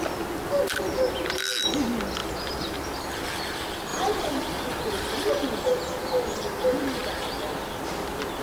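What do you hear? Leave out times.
A bird calling in short, low notes, in runs of three or four, over faint river ambience.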